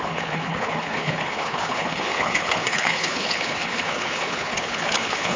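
Model railway train running on the track: the steady whir of its small electric motor and wheels, with a few clicks near the end.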